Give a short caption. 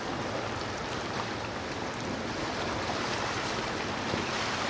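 Steady wash of water noise, like waves and surf, holding level throughout with no distinct engine tone.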